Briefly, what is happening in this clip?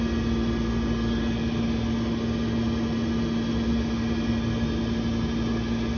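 Steady drone of running boiler-room machinery: one strong low hum with many fainter steady tones above it, unchanging throughout.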